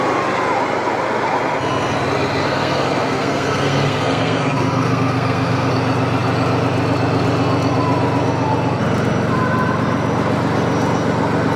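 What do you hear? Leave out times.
A vehicle siren wailing in slow rising and falling sweeps over a steady low engine hum.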